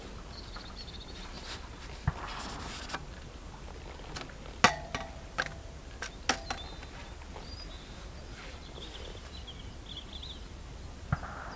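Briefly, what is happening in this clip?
Outdoor ambience: small birds chirping off and on over a steady low rumble, broken by a few sharp clicks.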